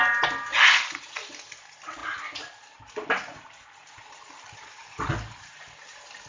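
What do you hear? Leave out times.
Hot water with sliced onion and carrot in a wok, bubbling faintly as it heats toward the boil. A few scattered clinks and knocks sound over it.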